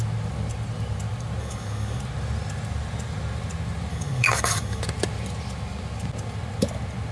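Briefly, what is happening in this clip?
Scattered sharp clicks and taps of seasoning containers being handled over a pot of raw cut pork: a measuring spoon, a spice shaker and bottle caps.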